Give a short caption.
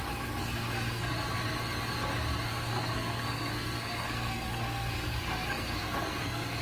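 Milwaukee M12 cordless band saw cutting through the metal blower shaft of a package unit, cutting easily. The saw motor hums steadily throughout.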